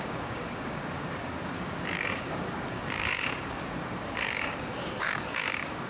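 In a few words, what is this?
duck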